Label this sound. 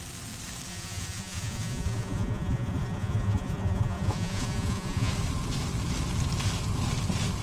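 chopping and frying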